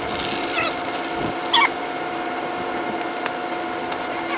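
Used engine oil trickling in a thin stream from the oil pan into a plastic drain pan, under a steady background hum. A few short high chirps cut in, the loudest about one and a half seconds in.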